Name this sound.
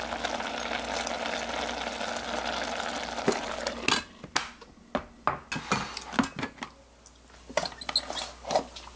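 rice cooker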